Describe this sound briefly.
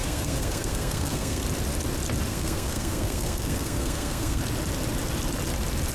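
Steady outdoor hiss and low rumble of a snowstorm, with scattered faint ticks and crackles throughout.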